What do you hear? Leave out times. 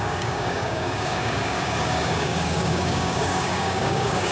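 Toyota Land Cruiser SUV's engine running as it drives across wet tarmac, with the hiss of tyres on the wet road.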